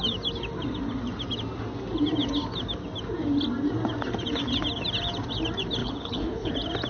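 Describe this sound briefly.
A brood of domestic chicken chicks peeping nonstop, many high chirps overlapping.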